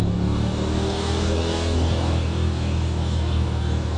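Ducati Monster's L-twin engine running under way. Its pitch climbs gently over the first second or so, then holds steady at cruise, with wind and road noise around it.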